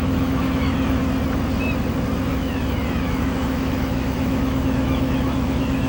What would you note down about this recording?
Dunkerque, Port Freycinet, Mole 4, noises from repair docks across the basin. 2 x Rode NT2A, RME Quadmic, EMU 1616.